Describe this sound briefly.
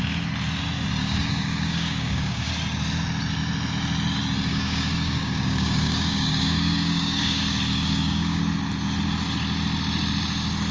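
Sonalika Supreme DI 50 hp tractor's diesel engine running steadily.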